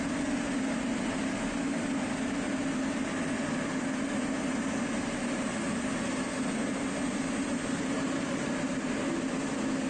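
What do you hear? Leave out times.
Moscow Metro 81-717 train.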